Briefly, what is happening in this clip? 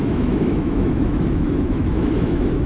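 Wind rushing over the microphone of a camera on a moving bike, a steady low buffeting.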